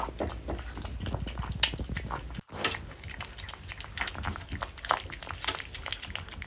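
A small dog eating soft ripe persimmon pulp from a ceramic bowl, a fast run of wet lapping, smacking and slurping clicks. There is a momentary break a little under three seconds in.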